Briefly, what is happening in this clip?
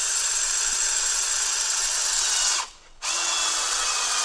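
Cordless drill running under load into a wooden beam.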